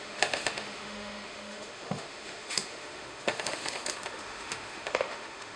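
Irregular small clicks and light taps of a Nikon 50mm f/1.8 lens and its plastic lens cap being handled and set down on a table, with a run of quick clicks about midway.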